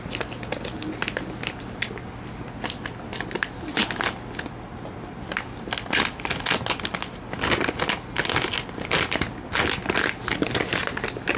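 Clear plastic bag crinkling as it is handled around a boxed audio interface. Scattered single crackles at first, then dense crinkling from about halfway in.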